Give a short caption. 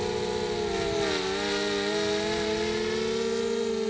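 FPV racing quadcopter's brushless motors and propellers whining, several tones rising and falling together with the throttle, heard from the camera on board.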